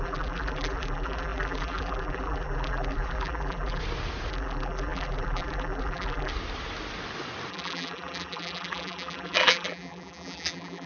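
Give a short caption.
Water gushing steadily from a ground pipe outlet, a loud rushing hiss.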